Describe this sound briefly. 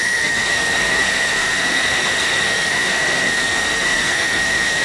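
F-16 Fighting Falcon jet engine idling on the ground: a loud, steady high-pitched whine over a hiss.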